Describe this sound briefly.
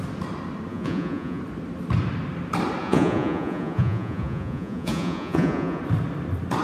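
Squash ball hit repeatedly in solo practice.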